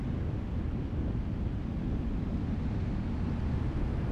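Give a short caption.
Loud, steady rush of wind buffeting the camera's microphone during a wingsuit flight at speed.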